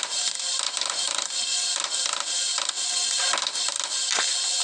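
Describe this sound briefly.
Rapid, irregular metallic clicks and knocks of a hammer and hand tools on a transformer's steel core as the copper coils and spacers are worked free.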